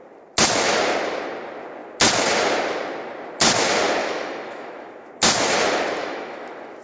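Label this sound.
rifle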